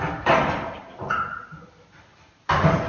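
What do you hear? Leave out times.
Hand-pumped hydraulic ram of an engine crane, worked in bursts of quick strokes that squeak and click, with some metal knocks as the subframe shifts on its strap.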